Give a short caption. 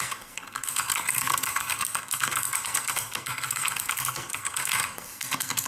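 Fast typing on a 60% mechanical keyboard with Outemu blue clicky switches: a rapid, continuous clatter of key clicks.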